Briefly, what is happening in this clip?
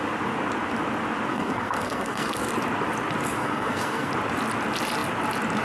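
Fish curry poured from a ceramic bowl onto rice on a steel plate.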